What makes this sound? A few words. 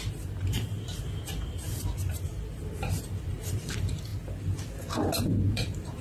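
whisk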